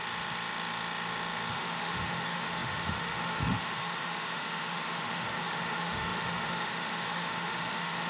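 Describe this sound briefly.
A short burst of air hissing and a couple of clicks at the tire chuck.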